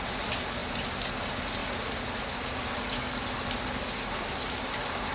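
Steady rain falling, a continuous hiss with many small drop hits scattered through it.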